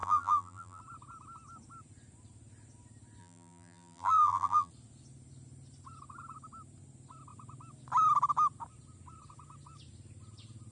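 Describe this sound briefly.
Zebra dove (merbok) cooing close by.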